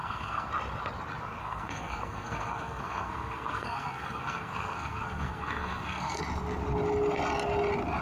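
A 50-metre open-reel tape measure paying out as it is walked away from its anchor, the reel turning and the tape rubbing, with a faint steady tone coming in near the end.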